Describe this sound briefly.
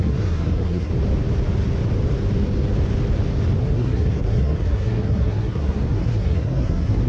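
Suzuki motorcycle engine held at high revs in sixth gear at around 160 km/h, a steady drone that keeps one pitch. Heavy wind buffeting on the microphone runs over it.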